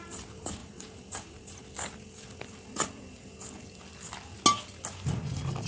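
Light clicks and knocks of a hand and a steel pot against a steel mixing bowl as ragi flour is mixed with poured water. They come at an irregular pace, with the loudest knock about four and a half seconds in.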